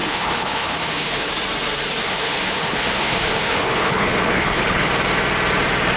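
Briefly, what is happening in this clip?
Wood-Mizer LT35 band sawmill cutting along a red oak log.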